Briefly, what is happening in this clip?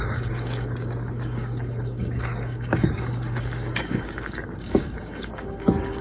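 Risotto with heavy cream just added being stirred with a spoon in a pan: soft wet squishing with scattered light knocks of the spoon against the pan.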